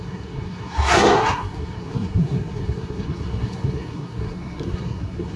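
Steady low road and engine rumble inside a moving vehicle's cabin. About a second in comes a brief whoosh, which fits a car passing in the other direction.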